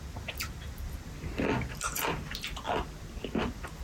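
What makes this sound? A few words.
chewing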